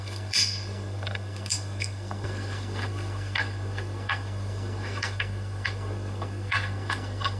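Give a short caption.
Irregular sharp clicks and knocks, about twenty in all.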